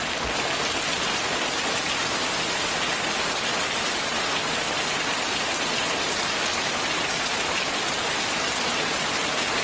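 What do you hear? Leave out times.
Heavy rain falling steadily on a wet paved driveway and into puddles, an even, unbroken hiss of drops.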